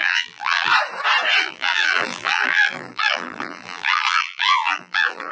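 Dog yelping and whining in a rapid run of short cries, about two or three a second.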